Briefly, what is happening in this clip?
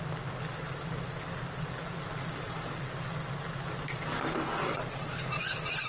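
Kitchen utensil sounds: scattered light clicks and knocks of chopsticks and a spatula against a wooden salad bowl and a frying pan.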